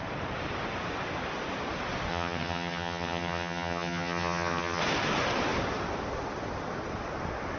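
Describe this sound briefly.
Ocean surf washing over the shallows at the waterline, right at the surface.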